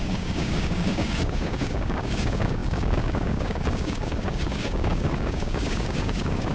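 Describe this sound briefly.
Steady wind rushing over the microphone held at the open window of a moving passenger train, over the continuous running noise of the carriage on the rails.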